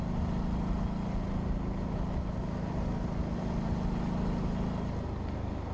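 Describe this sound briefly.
Suzuki V-Strom 650's V-twin engine running steadily under way, heard from a camera on the bike over an even rush of wind and road noise.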